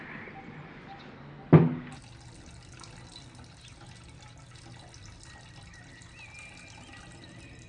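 A glass jar knocks once on a hard floor about one and a half seconds in. Then the water in the jar keeps up a fine fizzing crackle of small bubbles.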